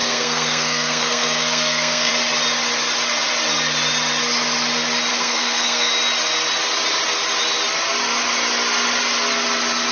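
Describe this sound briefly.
Compact DeWalt jobsite table saw ripping a full sheet of plywood lengthwise, its motor and blade whining steadily.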